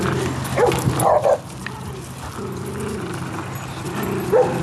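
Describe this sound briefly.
Small dogs barking and yipping in short clusters during a rope-toy tug-of-war.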